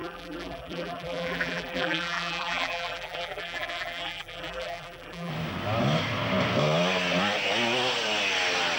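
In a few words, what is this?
motorcycle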